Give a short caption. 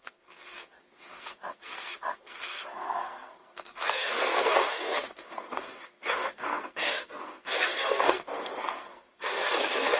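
A person slurping instant cup ramen noodles.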